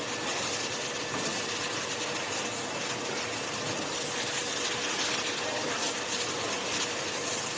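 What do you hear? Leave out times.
Whirlpool bathtub running its sanitizing cycle: a steady mechanical whir with water churning and bubbling in the tub, over one constant hum.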